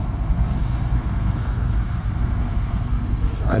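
Steady outdoor background noise: a low rumble and a continuous high-pitched hiss, with a man starting to speak near the end.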